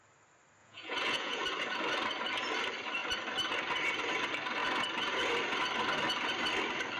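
Rice seed drill being run by turning its wheel: the seed-metering mechanism rattling and a dense clatter of rice grains falling out of the seed tubes onto a plastic tarp. It starts suddenly about half a second in and then goes on steadily.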